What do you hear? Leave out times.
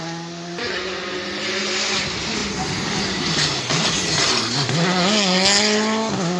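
Rally cars' engines revving hard through a hairpin: the pitch climbs through the gears and drops again on each lift and shift, several times over. Several cars are heard in turn, with abrupt changes between them.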